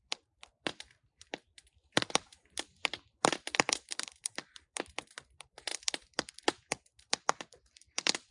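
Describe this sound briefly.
Campfire crackling with frequent sharp, irregular pops and snaps. Nylon hammock fabric and rope rustle as they are handled.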